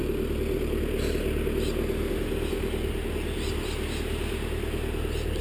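Vermeer SC60TX stump grinder's engine running steadily.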